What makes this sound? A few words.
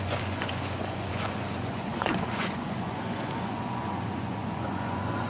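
ambience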